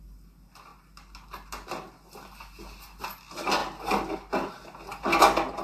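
Kitchen things being rummaged through: items on a worktop and in a fridge knocked, shifted and clinking, in an irregular run of quick clicks and clunks that grows louder from about three and a half seconds in. Heard through a television's speaker.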